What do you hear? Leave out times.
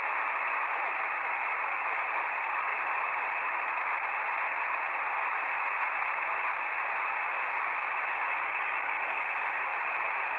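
Shortwave receiver static from a software-defined radio in lower-sideband mode near 7.05 MHz, the 40-metre amateur band: a steady hiss narrowed to the voice-width sideband filter, with no station audible.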